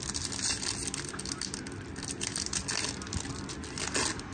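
Foil wrapper of a baseball trading-card pack crinkling and crackling as it is peeled open by hand, a quick irregular run of small crackles.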